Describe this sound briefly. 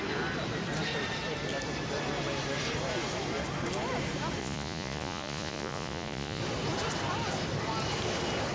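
Twin turbofan jet engines of an Air Force C-20 (Gulfstream III) rolling along the runway after landing.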